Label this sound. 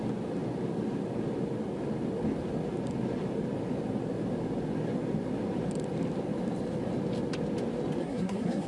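car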